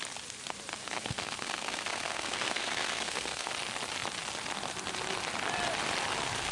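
A shower of icy precipitation pattering steadily: a dense hiss made of many small ticks, like pellets striking nearby surfaces.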